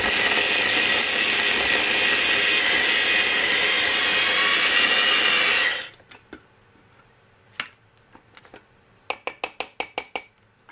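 Electric food chopper's motor running steadily, chopping onion, garlic and ginger for about six seconds, then cutting off abruptly. Scattered light clicks and taps follow.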